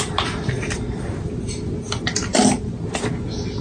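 Handling of a plastic acrylic paint tube being opened and turned over a cup: a few light plastic clicks, with one louder knock about two and a half seconds in.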